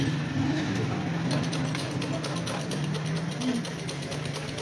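Fast, even run of light ticks starting about one and a half seconds in, as a motorcycle spoke wheel is turned by hand on a truing stand, over a steady low hum of shop and street background.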